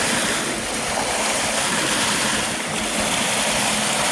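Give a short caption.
Small waves breaking and washing up a sandy shore, with gusts of wind on the microphone.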